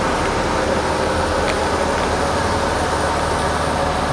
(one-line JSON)
{"title": "luna park, Novigrad, Croatia - glittery and dark side of luna park", "date": "2013-07-15 20:56:00", "description": "amusement park sound scape from front and back side", "latitude": "45.32", "longitude": "13.56", "altitude": "4", "timezone": "Europe/Zagreb"}